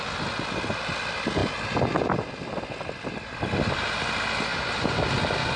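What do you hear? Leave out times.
Massey Ferguson 385 tractor's four-cylinder diesel engine running steadily under load while it pulls an 18-disc harrow through the soil.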